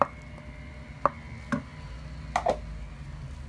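Wooden spoon stirring leeks and mushrooms in a pan, knocking against the pan about six times, once as a quick double knock. Underneath is a faint sizzle of the leeks frying.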